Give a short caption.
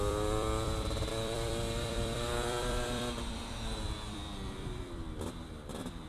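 Yamaha F1Z R 110 cc single-cylinder two-stroke engine under way, revving up and easing off over and over as the bike is ridden through tight turns.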